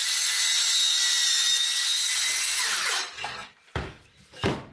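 Cordless circular saw with a Diablo Steel Demon steel-cutting blade cutting through thin-wall square steel tubing: a loud, steady high whine that drops away as the saw spins down about three seconds in. Two sharp metal clinks follow, about four seconds in and again half a second later.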